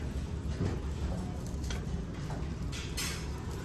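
Steady low rumble of the ferry running underway, with a few light clicks and a clatter of metal serving tongs picking food from a buffet tray.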